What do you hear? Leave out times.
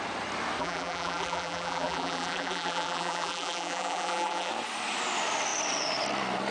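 Heavy diesel trucks driving past one after another, their engines pulling with notes that rise and fall in pitch.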